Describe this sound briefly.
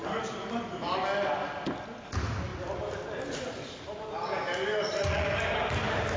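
A basketball being bounced on a hardwood court in a large, echoing, mostly empty sports hall.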